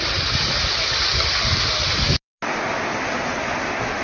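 Floodwater rushing down a concrete storm channel, a loud steady rush. It cuts off abruptly about two and a half seconds in, and a quieter steady rush of a heavy downpour follows, with runoff pouring off a roof edge.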